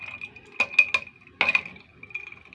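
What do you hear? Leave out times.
Ice cubes dropped into a glass mug of iced coffee, clinking and knocking against the glass many times, with a stretch of rattling ice.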